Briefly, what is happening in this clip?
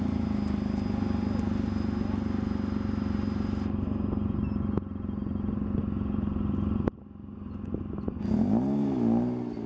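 Engine of a custom off-road buggy running close by at a steady low pitch.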